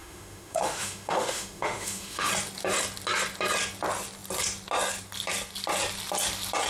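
A hot coconut-oil tempering of fried shallots, mustard seeds, curry leaves and dried red chillies is scraped out of an aluminium pan with a wooden spatula into sambar, sizzling as it goes in. The sound comes in short strokes, about two a second, starting about half a second in.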